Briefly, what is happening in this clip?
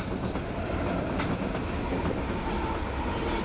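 Freight train of covered hopper cars rolling past at speed: a steady heavy rumble of steel wheels on rail, with a few scattered clicks and clanks.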